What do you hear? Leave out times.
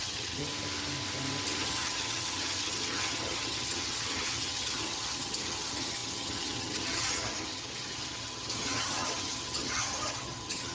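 Mutton sizzling in a steel kadhai while a flat spatula stirs it, with a steady hiss throughout.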